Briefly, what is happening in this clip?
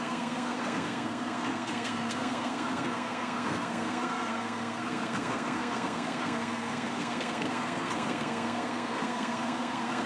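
Engine of a rail-mounted tie-replacement machine running steadily under work, with a few short knocks scattered through.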